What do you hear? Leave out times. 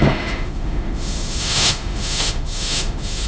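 Can of compressed air, the keyboard-dusting kind, blown in about four short hissing bursts through its thin straw onto wet alcohol ink.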